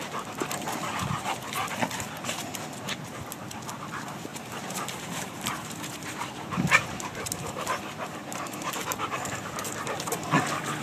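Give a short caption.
Two dogs, a beagle and a black dog, play-wrestling on concrete.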